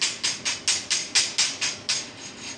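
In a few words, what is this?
chipping hammer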